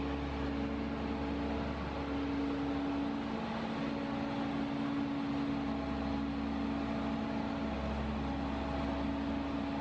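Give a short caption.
Caterpillar C7 six-cylinder diesel engine of a Sandvik DX680 crawler drill rig running steadily, driving the rig's hydraulics as the upper structure and boom swing round.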